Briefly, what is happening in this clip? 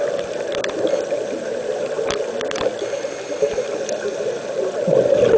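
Scuba diver breathing through a regulator underwater.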